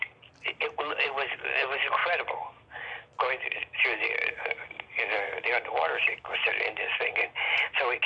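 Only speech: a person talking steadily, with a thin, telephone-like sound.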